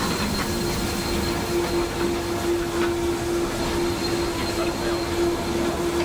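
Steam locomotive 23 023 rolling slowly along the track, heard from beside the engine: a steady rumble of running gear and wheels, with a steady tone held throughout.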